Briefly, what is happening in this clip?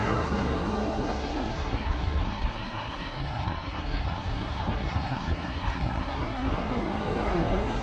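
Steady rushing and rumbling noise of wind on the microphone while cycling.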